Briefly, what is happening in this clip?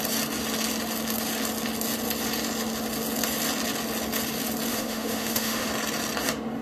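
Stick (arc) welding.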